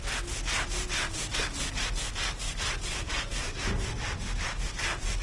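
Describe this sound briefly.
Stiff push brush scrubbing a wet, soapy rug in quick, even back-and-forth strokes.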